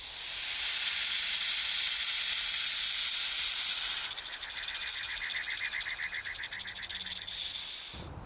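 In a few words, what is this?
cassowary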